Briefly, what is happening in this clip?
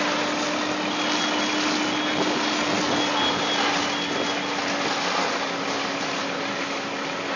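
Fire engine running steadily while pumping water to charged hoses: one unbroken engine drone under a broad rushing noise.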